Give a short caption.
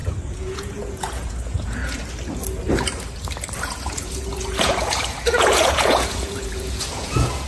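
Water trickling from a pipe into a pool.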